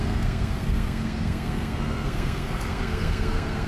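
Steady wind and road rumble picked up by a camera moving along with cyclists on a bicycle: a deep, continuous rushing noise with no clear engine note.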